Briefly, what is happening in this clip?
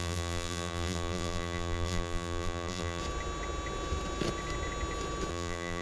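Hand pick digging into gravelly soil against bedrock: a few scattered knocks and scrapes as the pick strikes stones.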